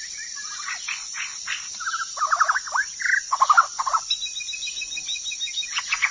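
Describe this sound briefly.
White-rumped shama singing a long, varied run of whistled, warbling and rattling phrases, over a steady high insect drone.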